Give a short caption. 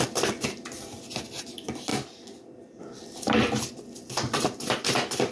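A deck of tarot cards being shuffled by hand, overhand style: irregular bursts of cards rustling and slipping against each other, with a few sharper slaps of the cards.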